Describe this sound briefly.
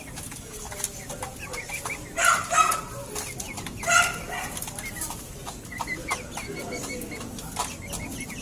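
Silkie chickens clucking.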